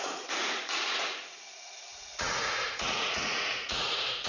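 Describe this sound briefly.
Homemade pulse detonation engine firing as a fast, uneven string of sharp bangs, driving a turbocharger.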